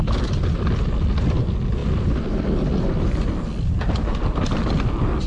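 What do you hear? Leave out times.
Wind rushing over the action-camera microphone while a Commencal Supreme DH downhill mountain bike rolls fast down a dirt trail, its tyres on the dirt and the bike rattling, with frequent sharp knocks as it hits bumps and roots.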